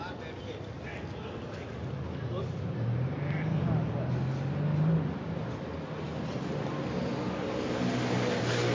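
Motor traffic passing on a city street. A vehicle's engine hum swells about two and a half to four and a half seconds in. Another vehicle approaches and passes close near the end, its tyre noise growing louder, over the murmur of passers-by.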